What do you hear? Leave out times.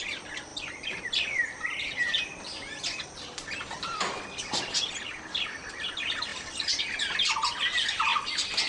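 Zebra finches and other small aviary birds chirping and calling continuously in many short, high notes.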